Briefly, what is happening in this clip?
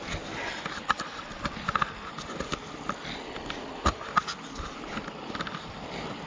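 Footsteps in sandals crunching and scraping over gravel and boulders.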